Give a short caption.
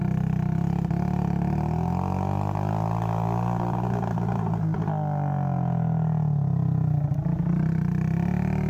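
Small motorcycle engine running under way on a muddy trail.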